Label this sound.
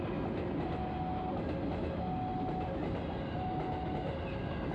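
train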